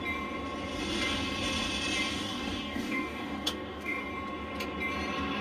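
Diesel locomotive running sound for the HO scale train being driven from the cab: a steady low engine rumble with a few sharp clicks scattered through it.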